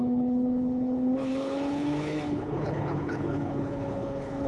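Porsche Cayman S engine and Armytrix aftermarket exhaust heard from inside the cabin while driving. The engine note rises gently, dips slightly just before two and a half seconds in and then holds steady, with a burst of hiss for about a second around one and a half seconds in.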